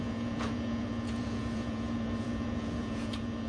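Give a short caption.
Air conditioner running with a loud, steady hum, with faint scattered clicks of hand-eating and chewing over it.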